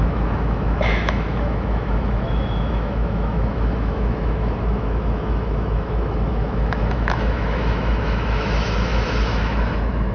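Steady outdoor rumble of traffic and a demolition excavator working below, with a few short sharp knocks about one and seven seconds in.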